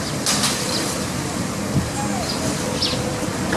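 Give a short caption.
Outdoor background.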